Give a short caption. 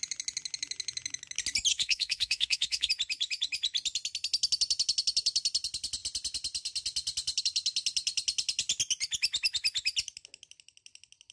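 Lovebird singing 'ngekek': long runs of very rapid, high chattering trill broken by short pauses.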